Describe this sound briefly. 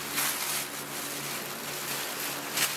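Tissue paper rustling and crinkling as a garment is unwrapped by hand.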